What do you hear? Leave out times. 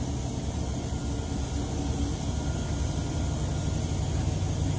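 A steady low mechanical hum with three brief sharp clicks spread through it.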